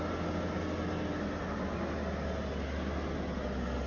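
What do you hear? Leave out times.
Shantui bulldozer's diesel engine running with a steady note.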